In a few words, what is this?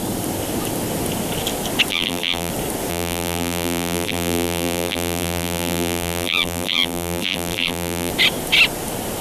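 bird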